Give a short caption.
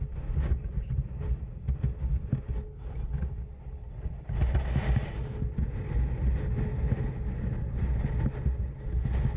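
Motorcycle engine running, with wind buffeting the microphone in a heavy, uneven low rumble and scattered knocks.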